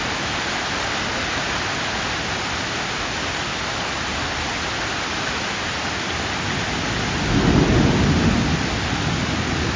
Hiddenseer Str., Berlin, Germany - Summer Thunder Storm, 55min - with baby, drums, magpie
Warm, unsettled weather. This is almost one continuous recording but a prologue and epilogue have been added to give a rounder picture of the storm's effect on Hinterhof life. The prologue - 0'00"/1'57" with baby and thunder - occurred about 10min before the rain started and the epilogue - 53'02"/55'23" with magpie and water drips - took place about 50min after it had finished. In between it's one take. The loudest thunder clap at 42'04" - much closer than all the rest - is heavily overloads the original recording. For this upload I've reduced its level. The distortion is still there but less obvious and doing this means that the rest of the recording can be brought up to a more consistent level.
Deutschland, 2 August 2019, ~16:00